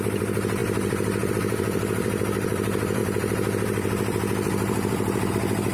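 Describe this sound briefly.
Stationary engine powering a hydraulic auger drilling rig, running steadily at a constant speed with an even, pulsing beat.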